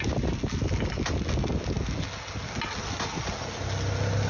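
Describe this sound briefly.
Metal spoon scraping and clicking against a hot cast-iron coconut-cake mould pan as the cakes are pried out of their hollows, with a light sizzle.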